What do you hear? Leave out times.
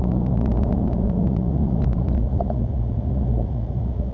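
Mercedes-Benz C63 AMG at high speed, heard inside the cabin: steady tyre and wind noise over the V8's drone.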